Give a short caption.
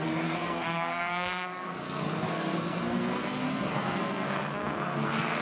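Historic touring race cars, among them BMW E30 M3s and a Porsche 911, running through a chicane one after another. Several engines are heard at once, their pitch dropping and rising again and again as they brake, change gear and accelerate away.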